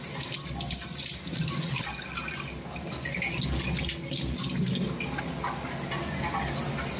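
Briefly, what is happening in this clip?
Kitchen tap running in a spray over a raw green mango held in the hand, water splashing off the fruit and hand into a stainless-steel sink.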